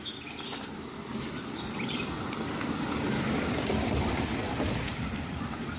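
An SUV driving slowly past on a dirt road. Its sound swells, is loudest about three and a half to four and a half seconds in as it goes by, then fades.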